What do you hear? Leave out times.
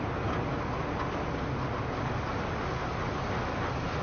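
Ferry engine running steadily with the rush of churning propeller wash at the stern, a low hum under a constant wash of water noise.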